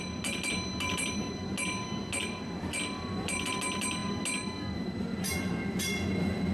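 Trolley gong bell clanging in a quick irregular series of about a dozen strikes as its cord is pulled, then two more longer-ringing strikes after a short pause near the end. Under it runs the steady low rumble of the electric trolley rolling on its rails.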